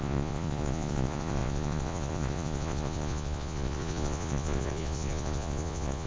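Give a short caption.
AutoGyro MTOsport gyroplane's engine and pusher propeller droning steadily, heard from the open cockpit with wind rushing past.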